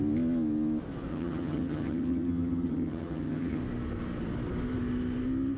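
KTM EXC-F 350 single-cylinder four-stroke dirt bike engine running under way through an FMF exhaust. Its pitch drops and rises again a few times as the throttle is eased and reopened: about half a second in, around the middle and near the end.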